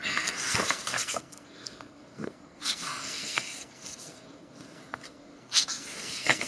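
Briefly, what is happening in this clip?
Pages of a book being turned and handled.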